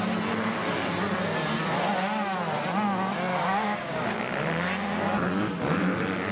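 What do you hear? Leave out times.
85cc two-stroke motocross bikes racing on a dirt track, their engines revving up and down over and over as the riders work the throttle.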